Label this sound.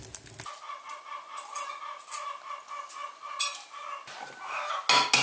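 frying food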